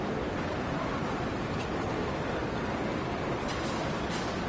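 City street ambience: a steady rumble of traffic with a few faint clicks and a sharper knock at the very end.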